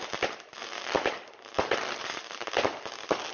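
Fireworks going off: irregular sharp bangs with crackling in between.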